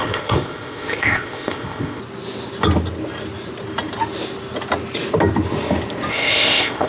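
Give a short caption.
Hand drilling a brass jet used as an oil restrictor in an engine block: irregular metallic clicks, knocks and short scraping spells from the drill and bit, over a faint steady hum.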